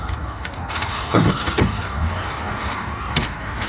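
Two sharp knocks about one and a half seconds in, a few tenths of a second apart, then a weaker one near the end, as a hand pushes and bangs on a house window's glass and frame, trying to force it open. A low rumble runs underneath.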